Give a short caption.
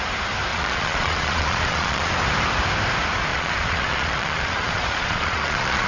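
Small waves breaking and washing up a sandy shore, a steady hiss of surf, with a low fluttering rumble of wind on the phone's microphone.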